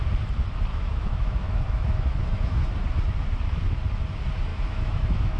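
Heavy wind buffeting on the microphone of a handlebar-mounted action camera on an electric bicycle moving at about 33 mph. A faint steady whine comes and goes under the rumble.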